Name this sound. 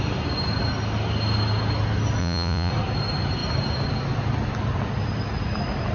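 vehicles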